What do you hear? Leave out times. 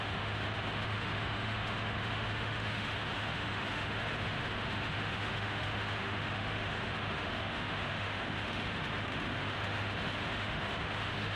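An RC airplane's motor and propeller heard through its own onboard camera in flight: a loud, steady rush of engine and wind noise, with a faint tone drifting slowly up and down in pitch.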